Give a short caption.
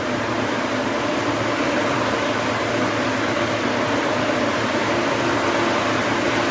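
Large fan running with a steady rush of air, with a faint steady hum beneath it; no revving.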